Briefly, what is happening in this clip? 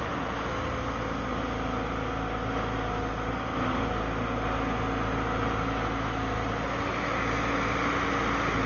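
Heavy diesel engine of earth-moving machinery running steadily, a constant low drone with little change in pitch.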